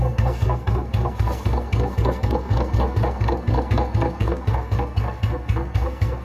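Royal Enfield Bullet's single-cylinder four-stroke engine idling, its exhaust giving the even, slow 'dug dug' beat of about four thumps a second.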